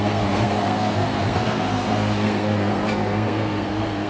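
Radio-controlled model speedboat running at speed across open water, its motor a steady drone over a hiss of water.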